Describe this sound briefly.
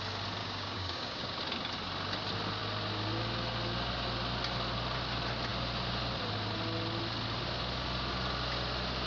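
Compact wheel loader's diesel engine running, its low tone stepping up and down in pitch as the engine is revved to scoop sand from the pile and raise the bucket.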